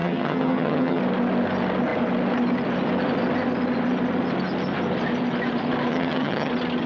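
Tanks on the move: a steady engine drone with a constant hum over a dense, noisy rumble of running gear.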